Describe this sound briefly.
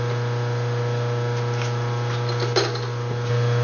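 Steel parallels and a workpiece being set by hand in a milling-machine vise, with a few sharp metal clicks and knocks over a steady shop hum.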